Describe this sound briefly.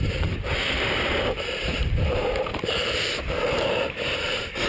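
Mountain bike being mounted and ridden off along a dirt trail: tyres crunching over loose dirt.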